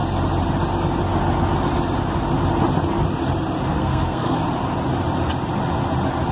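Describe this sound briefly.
Truck's diesel engine running steadily at low speed, a low drone heard from inside the cab.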